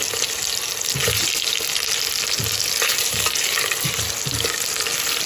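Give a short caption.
Beef sizzling as it browns in oil in a small billy can over a wood fire, with a steady crackling hiss.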